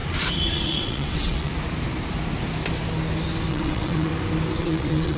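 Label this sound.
vehicle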